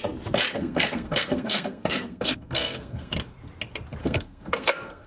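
Hand ratchet wrench clicking in quick, uneven runs as the nuts on a truck's front strut top mount are backed off.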